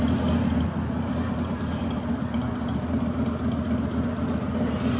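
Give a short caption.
Steady low engine-like rumble from the Hagrid's Magical Creatures Motorbike coaster vehicle, an idling motorbike engine sound that holds even and unchanging.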